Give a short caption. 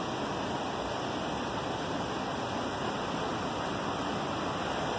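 Steady rushing of a fast-flowing mountain river tumbling over rocks.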